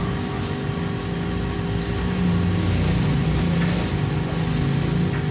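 Steady low mechanical hum, growing a little louder in the middle.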